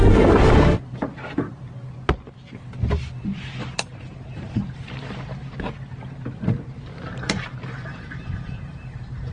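A loud, dense stretch cuts off about a second in. After it, hands handle yellow plastic containers, making scattered sharp clicks and knocks over a steady low hum.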